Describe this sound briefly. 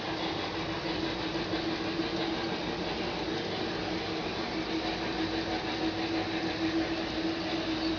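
Lionel O-gauge model freight cars rolling over three-rail track with a steady rumble and clatter.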